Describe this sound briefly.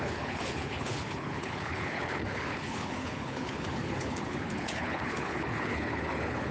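Road traffic going past: a steady rumble of passing cars that swells and eases.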